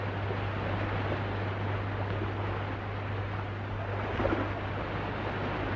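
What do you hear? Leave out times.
Sea water washing and splashing against a submarine's side.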